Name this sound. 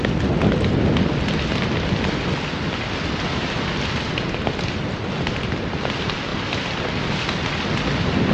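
bird, rain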